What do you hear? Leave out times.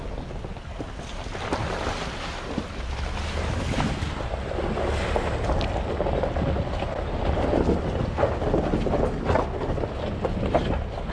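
Ford F-150 pickup driving slowly over a rocky dirt road: low rumble with tyres crunching on gravel and scattered knocks from stones.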